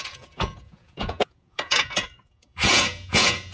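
Small metallic clinks as a castle nut is threaded by hand onto a tie rod end's ball-joint stud. About two and a half seconds in, a socket on a long extension drives the nut down in loud repeated bursts, about two a second.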